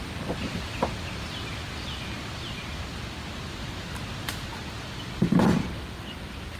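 A small channel catfish being landed into a plastic kayak: a quick cluster of several thumps about five seconds in, over a steady hiss of wind and river.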